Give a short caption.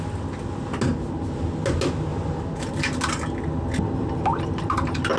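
Kitchen sounds of water dripping and splashing.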